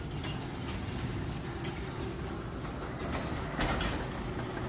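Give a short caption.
Sectional garage door rolling up on its opener: a steady mechanical running noise with frequent clicks and rattles.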